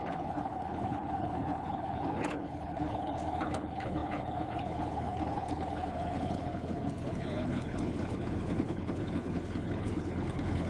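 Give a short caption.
Small tractor engine running with a Bush Hog 105 rotary cutter driven off its 540 PTO: a steady engine and cutter hum, running smoothly, with a few brief ticks.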